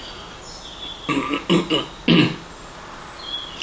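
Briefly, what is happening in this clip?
A man coughing and clearing his throat.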